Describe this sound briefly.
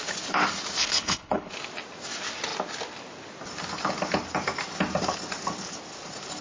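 A cloth rubbing over a wooden rifle stock as it is wiped down with linseed oil, with the gloved hands shifting and handling it on a wooden workbench: soft rubbing with scattered light clicks and knocks.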